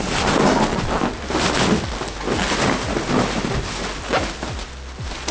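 Crackling rustle of a plastic wrapper and batting being pulled apart and tossed about by hand, with a few dull handling thumps.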